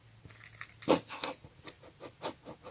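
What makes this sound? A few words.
rooster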